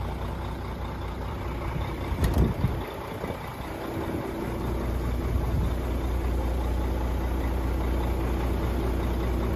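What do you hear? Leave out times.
MAN 26.510 truck's six-cylinder diesel idling steadily.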